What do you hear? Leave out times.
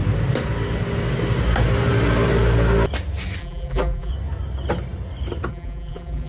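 Crickets chirping steadily.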